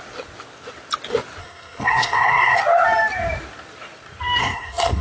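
A rooster crowing faintly: one long crow that rises and falls in pitch, starting a little under two seconds in, with a short call about a second later. A few light clicks are scattered through the otherwise quiet stretch.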